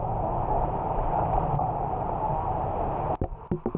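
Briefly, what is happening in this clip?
Muffled steady background noise.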